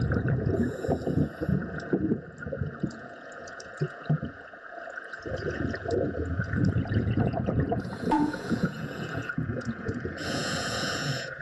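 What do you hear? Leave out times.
Underwater sound picked up by a camera in a waterproof housing: water surging in several deep swells that rise and fall, over a constant crackle of small clicks.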